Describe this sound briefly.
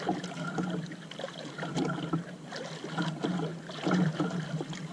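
Water lapping and slapping against the hull of a small outrigger boat.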